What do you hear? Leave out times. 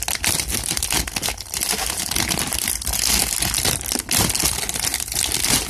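Thin clear plastic parts bag crinkling and crackling continuously as it is handled and opened around a model kit runner.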